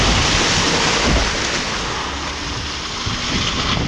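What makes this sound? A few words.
tire splash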